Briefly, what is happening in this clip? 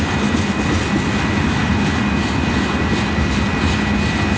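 Freight cars of a long Union Pacific manifest train rolling past close by: a steady, loud rumble and clickety-clack of steel wheels on the rails, with a thin, steady high-pitched squeal running through it.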